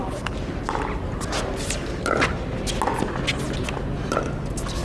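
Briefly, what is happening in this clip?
Pickleball rally.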